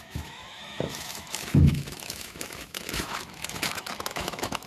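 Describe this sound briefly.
Sheets of baking paper rustling and crinkling as they are handled and peeled back from rolled-out dough, in irregular bursts.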